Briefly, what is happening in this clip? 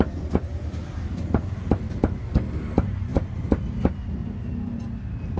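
Meat cleaver chopping grilled pork on a chopping block.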